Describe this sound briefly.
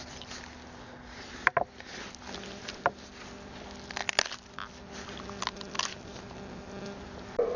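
Cleaver chopping through raw chicken on a wooden cutting board: irregular sharp knocks as the blade strikes the board, with softer cutting and rubbing sounds of the meat being worked between strokes.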